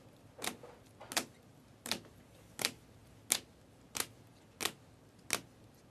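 Glossy Panini Prizm chromium trading cards being flipped one by one through a stack in the hands, a crisp click as each card snaps to the back, in an even rhythm of about one every 0.7 seconds.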